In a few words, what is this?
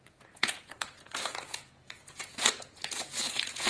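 packaging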